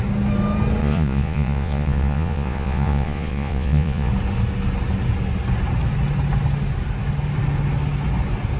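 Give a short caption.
Dodge Hellcat's supercharged V8 running while driving, a steady low rumble with road noise, its pitch stepping up and down as engine speed changes.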